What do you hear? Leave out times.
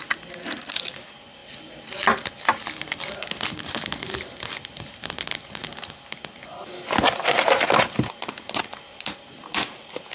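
Plastic packaging and paper crinkling, rubbing and tearing as craft supplies are unwrapped close to the microphone.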